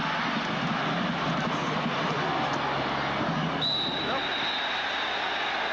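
Large stadium crowd cheering loudly and steadily through a kickoff return. About three and a half seconds in, a long, steady, high-pitched referee's whistle starts and holds, blowing the play dead.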